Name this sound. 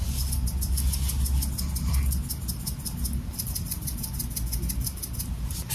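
spice shaker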